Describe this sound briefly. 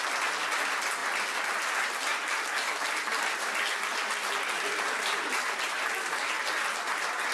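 Audience applauding in a hall.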